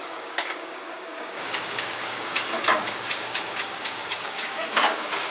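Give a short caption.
Restaurant kitchen sounds.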